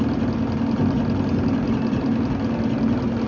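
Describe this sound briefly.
Diesel injection pump test bench running steadily, driving a rebuilt Denso four-cylinder rotary injection pump during its calibration test, with an even mechanical hum.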